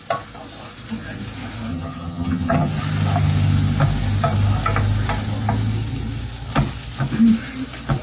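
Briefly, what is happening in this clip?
Mushrooms sizzling as they fry in butter in a frying pan, with a wooden spoon stirring through them and through a pot of baked beans.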